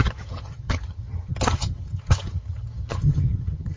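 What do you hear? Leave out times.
Footsteps on rocky, stony ground: an irregular run of scuffs and knocks, with a low rumble underneath that swells and fades.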